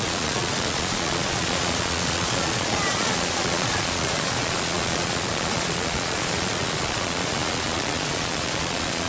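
Waterfall and fast stream rushing, a steady dense hiss of falling and running water.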